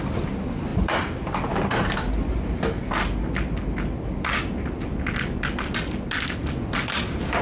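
Work handling noise during a vinyl window-film install: irregular short taps, clicks and plastic crinkles as the film is smoothed by hand onto the glass, with a sharp knock about a second in.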